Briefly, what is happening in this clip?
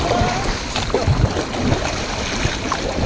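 Kayak paddle strokes splashing and dripping in the river water as the kayak moves along, with wind buffeting the microphone.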